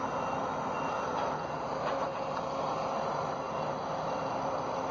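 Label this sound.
forwarder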